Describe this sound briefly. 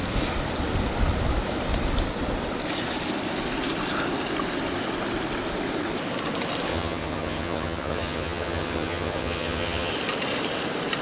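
Steady rush of river rapids.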